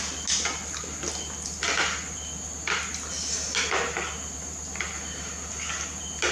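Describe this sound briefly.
Close-miked eating of instant noodle soup: wet chewing and mouth clicks, and chopsticks stirring noodles in the bowl, in short scattered bursts.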